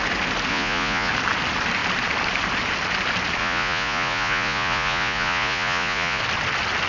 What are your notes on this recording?
Fontanna Mariensztacka, Ulica Marjensztat, Garbarska, Warszawa